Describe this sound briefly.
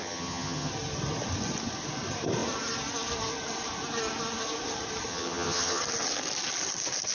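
Flying insects buzzing around meat bait.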